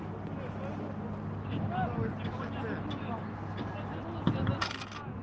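Players' shouts and calls carrying across an outdoor football pitch, short and scattered, over a steady low hum. Near the end comes one short, sharp noise.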